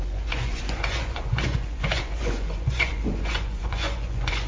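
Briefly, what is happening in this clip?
Plastic locknut being turned by a gloved hand up the threads of a cheap plastic pop-up drain body.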